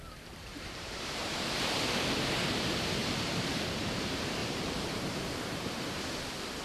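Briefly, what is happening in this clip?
Surf breaking on a sandy beach.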